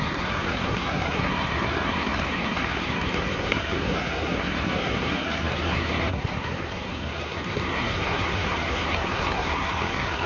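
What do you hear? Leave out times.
Scania P-series truck's diesel engine running steadily at idle, heard up close in the open engine bay with the cab tilted.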